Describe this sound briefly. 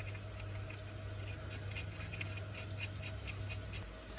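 Light metallic clicks and taps of hand tools and timing locking pins being handled at the timing gear of a VW 2.0 TDI engine during a timing belt fit.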